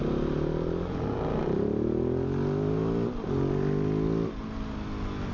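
Husqvarna 701 supermoto's single-cylinder engine accelerating hard through the gears. The pitch rises, drops at an upshift about a second in and again just after three seconds, then the throttle closes about 4.3 seconds in and the engine note falls off under wind noise.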